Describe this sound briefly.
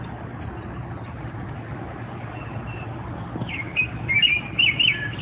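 Songbirds singing.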